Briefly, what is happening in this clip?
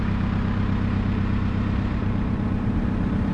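An engine idling steadily.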